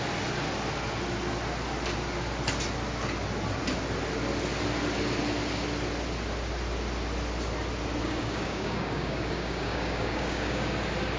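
Steady hum of an MTR M-Train car's air-conditioning and auxiliary equipment while the train stands at the platform with its doors open, with a few light clicks about one and a half to three and a half seconds in.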